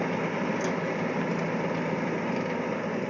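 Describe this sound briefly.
Caterpillar C13 inline-six diesel of a 2005 Kenworth T800 tractor running steadily as the truck pulls slowly away.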